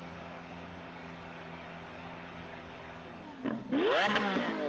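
Lamborghini Aventador's V12 idling steadily, then revved: a quick throttle blip about three and a half seconds in, followed by a loud rev that climbs sharply in pitch and falls back near the end.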